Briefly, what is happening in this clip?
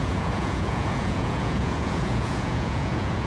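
Tokaido Shinkansen bullet train passing through a station at its reduced 200 km/h limit.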